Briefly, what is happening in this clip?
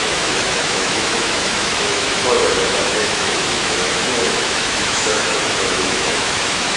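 Steady recording hiss with faint, muffled speech heard on and off, too distant to make out.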